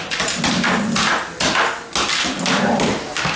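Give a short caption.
Doberman barking and whining at a small toy bunny.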